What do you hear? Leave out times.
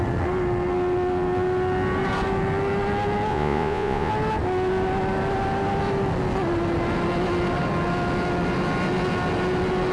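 Kawasaki sport motorcycle's inline-four engine at highway speed, heard from the rider's seat with wind noise on the microphone.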